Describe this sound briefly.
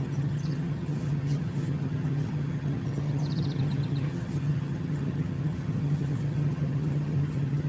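Steady low hum like a distant motor running, over an outdoor background haze, with a few short high chirps and faint ticks.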